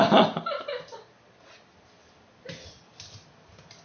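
A cat's drawn-out, wavering meow that ends about a second in, followed by a few faint taps.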